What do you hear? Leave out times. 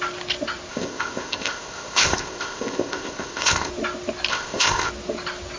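Oil match (permanent match) brass striker rod scraped against the flint on its metal case.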